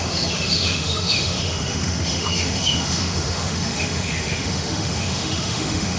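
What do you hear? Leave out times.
Outdoor evening ambience.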